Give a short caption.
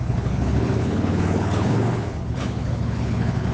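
Harley-Davidson touring motorcycle's V-twin engine running at low speed as the bike is ridden up onto a motorcycle lift.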